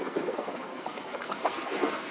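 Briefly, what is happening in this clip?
Waterfront ambience: a steady wash of noise like water lapping at the shore, with scattered short high chirps. No engine or ship sound stands out.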